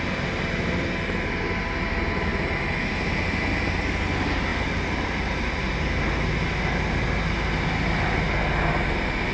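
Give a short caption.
Bee vacuum running steadily with a constant whine as its hose draws bees out of a cavity in a house wall.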